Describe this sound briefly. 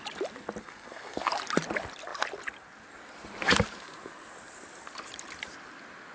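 Water sloshing and trickling with small splashes in the reedy shallows, crackling irregularly.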